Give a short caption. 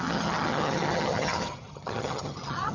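A short burst of static hiss cuts to a moment of silence.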